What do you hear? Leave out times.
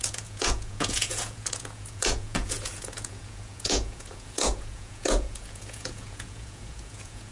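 Makeup-mixed slime being stretched, folded and kneaded by hand, giving a run of irregular sharp sticky clicks and pops as air pockets burst.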